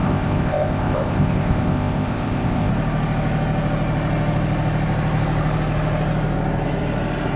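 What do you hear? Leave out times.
Deutz-Fahr Agrolux 80 tractor's diesel engine running steadily under load, driving a rotavator that churns banana stalks and soil.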